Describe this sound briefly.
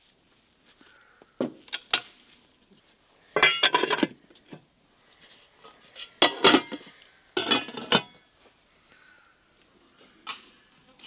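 Pots and utensils clattering and knocking in about eight short bursts, with quiet stretches between them.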